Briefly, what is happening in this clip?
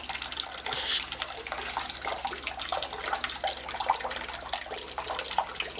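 Water from a small concrete Moai-head tabletop fountain pours in a stream from the figure's mouth into its basin.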